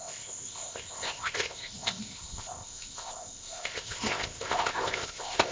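Puppy whimpering in short, faint squeaks while it is scrubbed in a tub of soapy water, with splashing and wet rubbing growing busier in the second half.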